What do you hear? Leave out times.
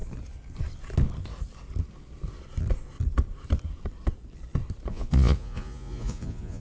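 Handling noise from the recording device being picked up and moved around close to a wooden floor: rubbing and scraping with scattered knocks.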